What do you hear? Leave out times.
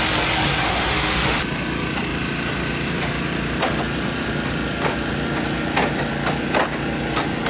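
Hammers and pry bars knocking on wooden rafter framing.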